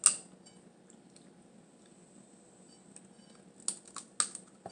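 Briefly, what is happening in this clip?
Boiled blue crab shells being cracked and picked apart by hand.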